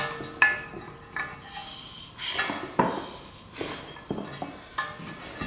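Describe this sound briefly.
Steel open-end wrench clinking against an air spring's brass air fitting and steel mounting bracket as the fitting is worked on.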